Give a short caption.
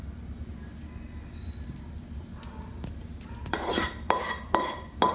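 Plastic spatula scooping noodles out of a wok and tapping against the wok and ceramic bowls.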